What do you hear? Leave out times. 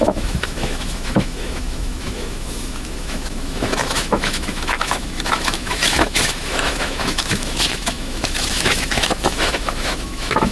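Hands unboxing a small cardboard box: the lid and card packaging are handled, and paper inserts and cables rustle.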